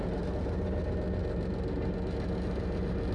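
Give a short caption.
EMD GR-12 diesel-electric locomotive's two-stroke V12 diesel engine running steadily, heard from inside the cab with the train under way.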